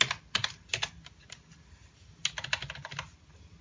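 Computer keyboard keys typed in two quick runs of clicks, each about a second long, with a short pause between, as a web address is entered into a browser's address bar.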